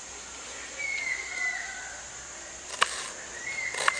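Knife cutting through a red onion onto a wooden cutting board: two sharp knocks about a second apart, the second of them near the end. A bird whistles twice, once about half a second in and again as the knocks fall, over a steady high buzz of insects.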